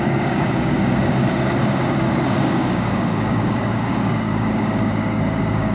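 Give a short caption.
JCB 3DX backhoe loader's diesel engine running steadily under load as the machine pushes and carries dirt with its front bucket.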